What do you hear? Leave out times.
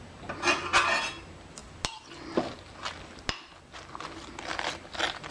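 Irregular clinks, taps and scrapes of a utensil and food pieces against a slow cooker's crock as cubed chicken breast and sliced vegetables are added.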